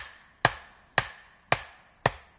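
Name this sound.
wooden mallet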